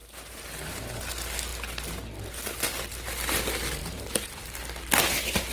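Plastic packaging, a bubble-wrap bag and a poly mailer, crinkling and rustling as it is handled and pulled open, with a louder burst of crinkling near the end.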